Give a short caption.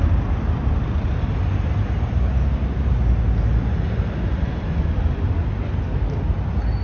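City street traffic: cars and taxis running along the road in a steady rumble.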